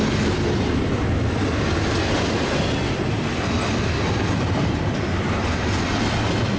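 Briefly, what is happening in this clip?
Freight train passing close by, its cars rolling past with a steady rumble and repeated clicking of wheels over the rails.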